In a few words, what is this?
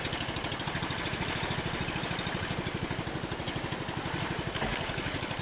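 boat engine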